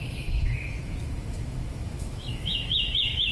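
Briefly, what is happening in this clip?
Small songbirds singing: short chirping phrases and rapid trills.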